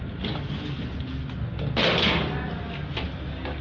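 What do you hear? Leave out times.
Handling noise from an APC Smart-UPS tower unit being turned and moved on a tiled floor: a few sharp knocks.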